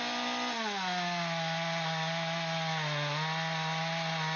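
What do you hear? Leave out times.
Stihl MS201T top-handle chainsaw, a two-stroke with a modified muffler and advanced ignition timing, crosscutting a log. The engine runs steady under load in the cut.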